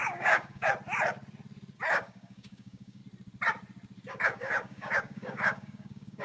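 A dog barking repeatedly in short, sharp barks, some coming in quick runs of three or four, over a steady low hum.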